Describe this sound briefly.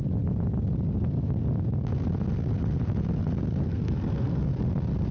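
Bass boat running at speed across the lake: a loud, steady roar of outboard motor and wind on the microphone, cutting in suddenly a moment in.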